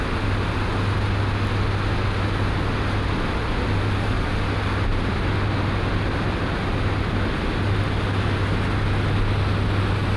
白沙屯漁港, Tongxiao Township - In the fishing port of the beach
In the fishing port of the beach, Fireworks and firecrackers sound